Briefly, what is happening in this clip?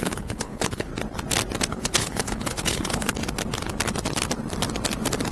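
Loud, steady rush of wind and engine noise in flight, with wind buffeting the microphone in rapid, irregular flutters.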